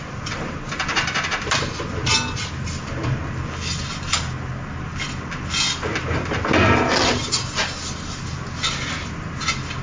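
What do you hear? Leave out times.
Steel sheet being worked back and forth through an English wheel to stretch a curve into it: scattered light metallic clicks and knocks.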